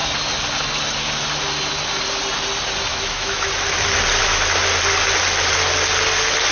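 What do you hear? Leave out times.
Small waterfall splashing down a sandstone rock face.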